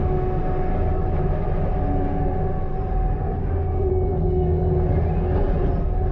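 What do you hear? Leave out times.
Kubota SVL95-2s compact track loader's four-cylinder turbo-diesel running steadily under load, heard from the cab, with a steady whining tone over the engine drone as the machine grades dirt.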